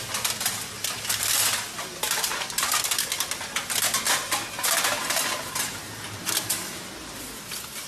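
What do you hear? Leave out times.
Crushed aluminium cans being shaken out of plastic bags into a steel hopper, clattering and rattling against the metal in dense bursts, over a steady low hum of machinery.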